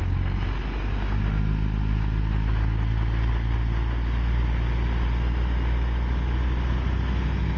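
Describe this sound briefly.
Heavy diesel engine of a loaded logging semi-truck pulling slowly.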